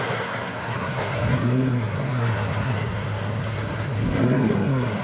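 Toyota FJ Cruiser's V6 engine running as the truck wades through shallow water, revving up and back down twice, about one and a half seconds in and again near the end, over a steady wash of splashing water.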